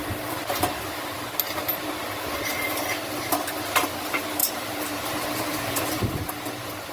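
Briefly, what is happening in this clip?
Scattered metal clicks and knocks from hands working a bicycle's crank and chainring assembly, over a steady mechanical hum.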